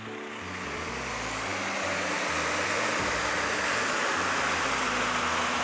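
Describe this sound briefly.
Propane tank truck driving over the railroad crossing at close range.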